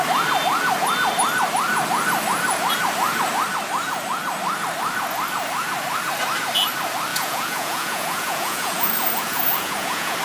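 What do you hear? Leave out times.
Ambulance siren in a fast yelp, sweeping rapidly up and down over and over, above the steady noise of heavy road traffic.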